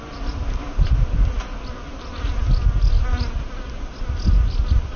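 Wasp buzzing in flight, clearest about three seconds in, over an uneven low rumble.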